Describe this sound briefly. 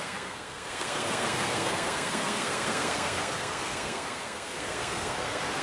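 Small sea waves breaking and washing up a sandy beach: a continuous surf wash that swells and eases with each wave, with brief lulls between the larger sets.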